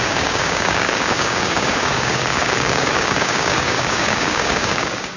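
Steady rain falling, a dense even hiss that fades away about four and a half seconds in.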